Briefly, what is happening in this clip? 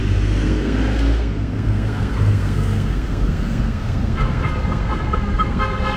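Busy city street traffic.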